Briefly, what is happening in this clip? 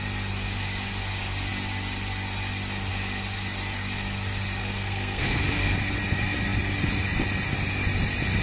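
Handheld rotary tool with a small abrasive grinding stone, running at speed and grinding rust and corrosion off an old pocket knife blade.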